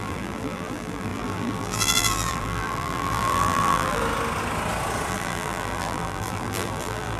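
Steady outdoor background hum, with one short, wavering high-pitched bleat about one and a half seconds in.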